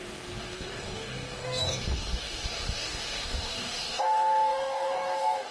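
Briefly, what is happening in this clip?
Steam locomotive LNER A4 Pacific 60009 passing with its coaches rumbling by and steam hissing.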